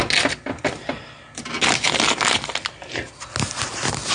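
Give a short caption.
Plastic packaging bags crinkling and rustling as they are handled, with irregular sharp crackles.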